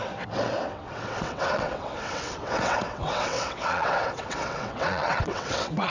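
Men breathing hard and panting, in repeated breathy gusts after a sword bout, with a few light knocks.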